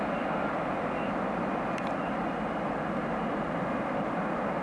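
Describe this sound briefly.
Freight train rolling away: a steady rumble of wagon wheels on the rails that slowly fades.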